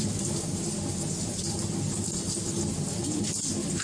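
Wood fire burning with a steady low roar of flames and scattered crackles and pops, one sharper pop near the end.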